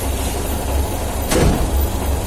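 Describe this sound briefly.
Car engine idling just after a cold morning start, running rough and shaking with a ticking sound.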